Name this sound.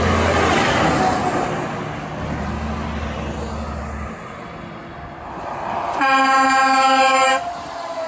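truck air horn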